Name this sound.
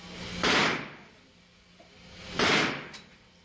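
gunshot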